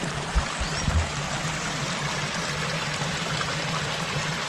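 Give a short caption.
A stream running: a steady rush of flowing water.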